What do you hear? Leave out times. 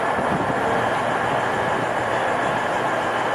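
Steady hum of a stationary passenger train standing at the platform, its on-board equipment running without a break and holding several steady tones, with faint voices under it.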